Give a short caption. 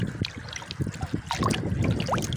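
Shallow water splashing and sloshing around working hands, with a few sharp clicks of small kupang shells dropping into a plastic basket, over a low wind rumble on the microphone.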